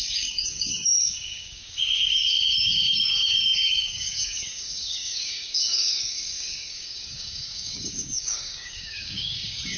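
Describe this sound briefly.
Woodland songbirds singing in a busy chorus of overlapping chirps, trills and phrases.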